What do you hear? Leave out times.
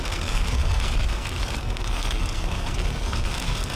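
Rain striking a 2010 Toyota Camry's windshield and roof at highway speed, heard inside the car as a steady hiss full of small drop ticks over a low rumble of tyres on wet pavement.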